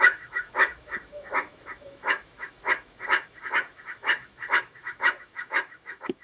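Meerkats giving a run of short chirping calls, about two a second, turning to quicker, fainter ones near the end.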